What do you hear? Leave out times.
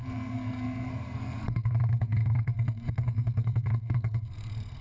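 Off-road vehicle's engine driving over a sandy track.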